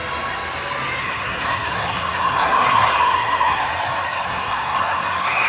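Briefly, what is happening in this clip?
Basketball game sounds in a gym: the ball bouncing on the hardwood.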